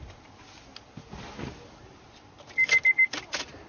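Someone settling into a car's driver's seat, with soft knocks and rustling, then the car's warning chime beeping quickly four times about three seconds in, among sharp clicks as the key goes to the ignition.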